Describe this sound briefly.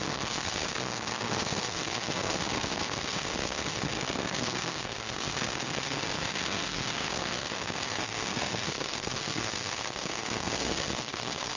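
MIG welding arc from a Tenya Multimig265 welder running aluminium wire on aluminium: a steady, dense crackle and hiss held as one continuous bead.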